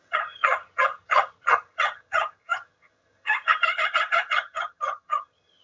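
Wild turkey yelping in two series: about ten loud notes at three or four a second, then after a short pause a faster run of about a dozen notes.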